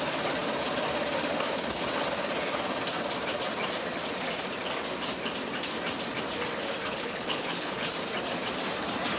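1920s chaff cutter running under load, chopping hay fed in by hand: a loud, steady mechanical clatter with a continuous hiss and fast rattling ticks.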